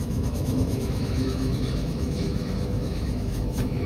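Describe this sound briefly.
Soft scratching of a coloured pencil on paper in repeated back-and-forth shading strokes.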